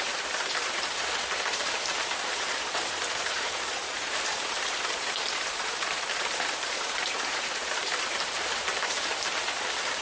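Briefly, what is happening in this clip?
Steady rain falling: a dense, even hiss with a sharper drop tick now and then.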